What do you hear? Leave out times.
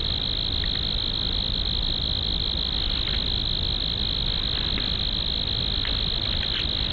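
Steady high-pitched trilling chorus of night insects, with scattered light crackles and rustles as a beaver moves through twigs and brush.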